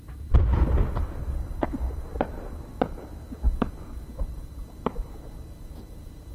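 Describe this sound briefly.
A No. 10 (about 30 cm) chrysanthemum fireworks shell fired from a mortar.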